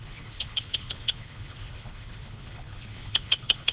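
Quick runs of short, high kissing squeaks made with the lips to call a cat, about six a second: one run of about five near the start and another about two seconds later, over a steady background hiss.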